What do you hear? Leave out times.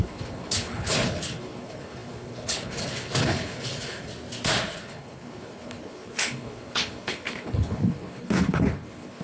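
Sharp metallic clicks and taps at irregular intervals, about a dozen in all, from steel furring channels of a ceiling frame being fitted and fastened overhead by hand.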